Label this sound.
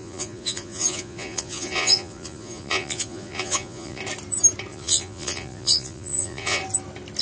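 metal clinking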